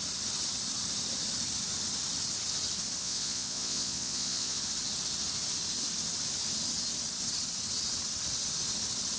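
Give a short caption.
Steady, high-pitched chorus of insects, an unbroken shrill hiss that swells slightly now and then.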